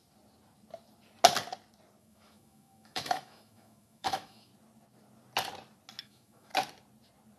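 Ice cubes dropped one at a time from tongs into a clear plastic cup, six sharp clunks about a second or so apart. The first is the loudest, and some cubes knock twice as they settle.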